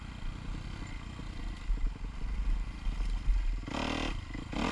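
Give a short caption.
Kawasaki dirt bike engine heard from the rider's helmet camera, riding technical rocky single track.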